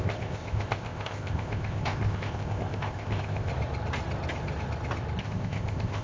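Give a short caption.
Diesel engine of a narrow-gauge train running steadily while under way. Frequent clicks and rattles from the wheels on the track run through it.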